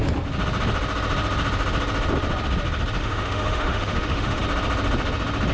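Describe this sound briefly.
Inboard engine of a 1980 Hunter 33 sailboat running steadily as the boat motors along under power, with a steady hum over a low rumble.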